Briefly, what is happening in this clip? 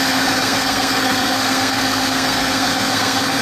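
Water-well drilling rig's engine running steadily.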